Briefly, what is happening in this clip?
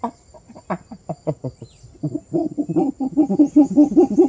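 An animal calling in a series of short, low notes.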